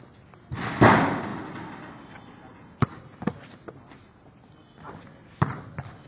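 Basketball dunks on an outdoor hoop: sharp knocks of the ball bouncing, with a loud crash at the rim and backboard about half a second in that dies away over about a second, and another crash near the end.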